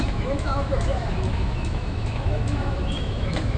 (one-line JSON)
{"title": "和平公園, Da'an District - The elderly and children", "date": "2015-06-28 18:00:00", "description": "In the park, The elderly and children, Bird calls, Very hot weather, Rope skipping", "latitude": "25.02", "longitude": "121.54", "altitude": "20", "timezone": "Asia/Taipei"}